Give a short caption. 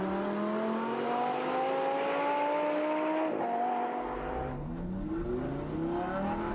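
High-revving performance car engine accelerating hard.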